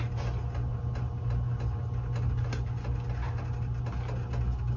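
Steady low electrical hum with a few faint, irregular clicks.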